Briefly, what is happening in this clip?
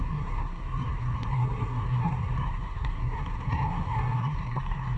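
Magni M-22 Voyager gyroplane's engine and pusher propeller running at takeoff and climb power, heard from the open cockpit as a loud, steady drone.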